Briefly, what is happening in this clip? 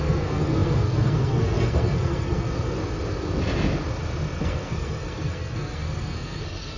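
Mainz GT6M low-floor tram running, its sound muffled.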